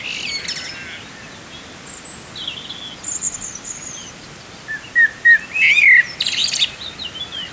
The Long Man of Wilmington, South Downs, UK - The Long Man of Wilmington Dawn Chorus